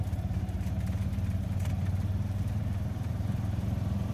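A vehicle's engine running steadily, a low, even drone with a fast regular pulse.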